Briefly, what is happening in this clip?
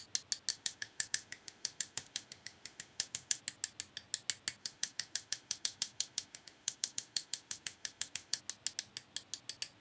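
Rapid sharp plastic clicks from building a plastic model kit.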